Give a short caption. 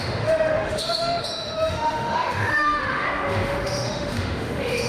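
Basketball being dribbled on a hardwood gym floor, with many short bounces, over steady talk and calls from players and spectators, all echoing in a large hall.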